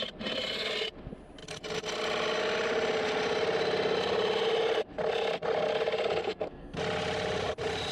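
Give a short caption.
Bowl gouge cutting the inside of a spinning apple wood bowl on a lathe.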